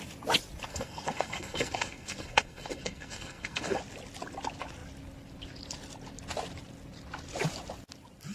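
Small waves lapping and gurgling among shoreline boulders, with scattered faint splashes and clicks at an irregular pace.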